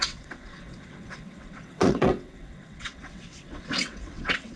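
Close-up eating sounds: a person chewing and biting into air-fried barbecue duck, with two loud sharp crunches about two seconds in and smaller clicks and smacks around them.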